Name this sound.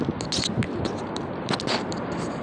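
background noise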